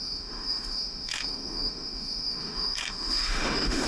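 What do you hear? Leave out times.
Crickets trilling steadily in a faint, unbroken high chirr.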